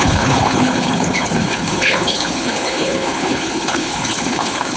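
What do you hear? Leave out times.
Hydraulic excavator engine running steadily while the steel bucket digs into and scoops broken brick and stone rubble, with scattered clatters of stones and a continuous rushing noise of sliding debris.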